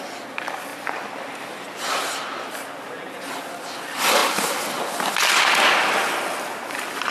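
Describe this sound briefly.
Hockey goalie skate blades scraping and pushing across the ice and pads dropping onto it during crease movement drills.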